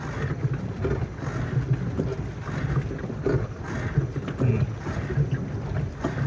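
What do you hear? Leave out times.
Small boat moving across a lake: an uneven rumble of water against the hull, with wind buffeting the microphone.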